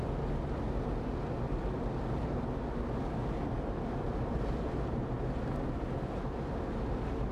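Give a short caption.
Car driving at steady speed, heard from inside the cabin: a constant rumble of engine and tyre noise, with wind rushing over the microphone.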